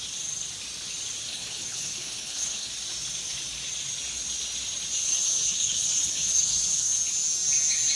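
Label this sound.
insects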